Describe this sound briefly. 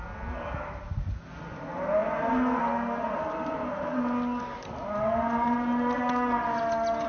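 Cattle mooing.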